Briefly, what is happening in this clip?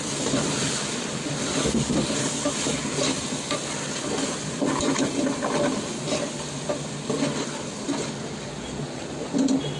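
Marinated chicken pieces sizzling in hot oil and onion-tomato masala in a pressure cooker.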